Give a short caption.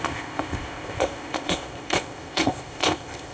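Machete chopping the husk of a young green coconut held on a wooden stump.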